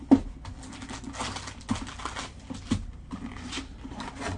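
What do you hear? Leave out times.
Wrapping being torn and crinkled and cardboard handled as a Panini Contenders Draft Picks baseball card box and its packs are opened by hand. A few sharp knocks stand out.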